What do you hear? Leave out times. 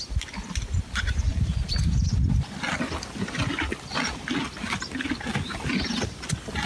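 Horses and cattle eating hay at a feed barrier close by: crisp crunching and rustling of hay, with several bouts of low rumbling noise in the first two-thirds.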